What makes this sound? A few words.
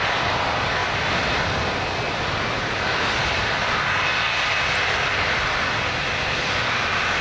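jet engine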